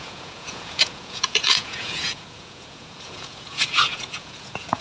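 Garden fork digging in loose soil to lift potatoes: a few short scrapes and crunches of the tines and clods, the loudest cluster about one and a half seconds in.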